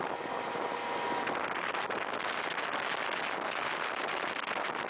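Towing motorboat's engine running at speed, mixed with wind buffeting the microphone and the rush of the churning wake.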